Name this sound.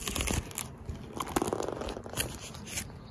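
plastic sleeve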